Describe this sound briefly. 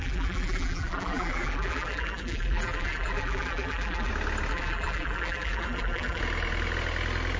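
Truck engine sound, laid over a toy dump truck that has no engine of its own, its pitch dipping and rising as it revs.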